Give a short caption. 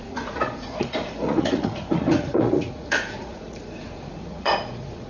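Metal ladle clinking against a ceramic bowl and cooking pot as stew is dished out.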